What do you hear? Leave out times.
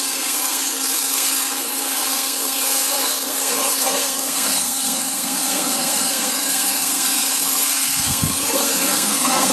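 Pressure washer running steadily, its motor and pump humming under the hiss of the water spray as the car is pre-rinsed.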